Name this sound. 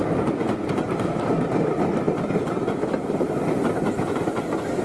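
steam train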